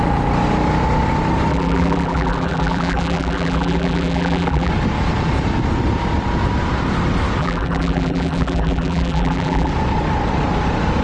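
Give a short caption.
Go-kart engine running at speed, heard from on board the kart, its pitch rising several times as it picks up speed.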